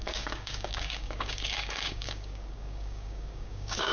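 Plastic wrapping of a pack of imitation crab sticks crinkling and crackling as it is handled and unwrapped, with a louder burst of crinkling near the end.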